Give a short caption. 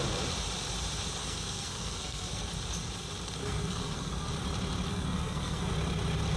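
Diesel engine of a Hino Ranger dump truck running steadily while the hydraulic hoist tips the bed up to unload crushed stone.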